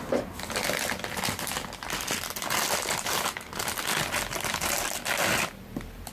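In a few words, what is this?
plastic packaging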